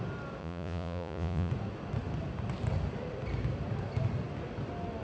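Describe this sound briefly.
Volleyballs being hit hard in warm-up on an indoor court.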